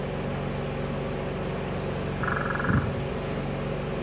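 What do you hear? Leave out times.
Steady low hum in the background.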